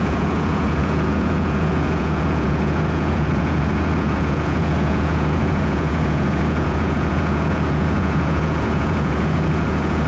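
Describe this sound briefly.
Diesel engine of a 2001 Hyundai R220LC-3 crawler excavator idling steadily with a constant low hum.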